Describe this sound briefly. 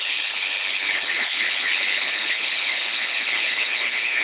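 Angle grinder with a grinding wheel grinding the steel stub of a concrete-filled Lally column down flush with the concrete floor. A steady, harsh grinding hiss runs over the motor's whine.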